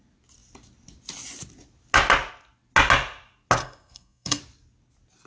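Trading cards and a clear plastic card holder handled on a tabletop: a short rustle of plastic, then four sharp taps under a second apart as they are set down.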